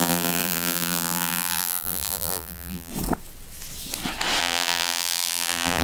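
A cardboard shipping box's tear strip being ripped along its length, a noisy tearing that lasts about two seconds. After that comes quieter handling of the cardboard, then a rising scraping hiss near the end as the box is slid across the surface.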